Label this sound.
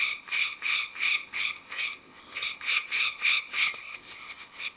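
peregrine falcon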